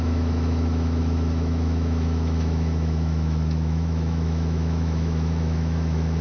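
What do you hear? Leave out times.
Fendt 820 Vario tractor's Deutz TCD 2012 six-cylinder diesel engine running at a steady, even speed, a loud, constant low drone.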